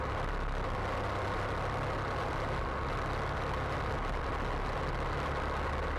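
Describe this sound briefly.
Go-kart engines running steadily.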